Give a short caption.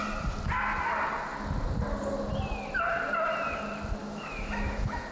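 A pack of hounds baying while running deer.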